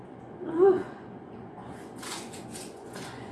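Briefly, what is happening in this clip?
People reacting while eating very spicy pani puri.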